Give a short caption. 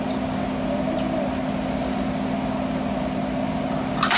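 Hands threading string through a fabric-wrapped dream catcher hoop: faint handling ticks.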